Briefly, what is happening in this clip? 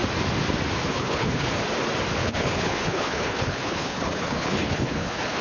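Steady rush of water over the small cascades of the Ras el-Ma river.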